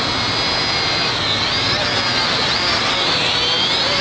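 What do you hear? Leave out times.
Holy Stone HS110 quadcopter's motors and propellers whining in flight, the pitch wavering up and down with the throttle.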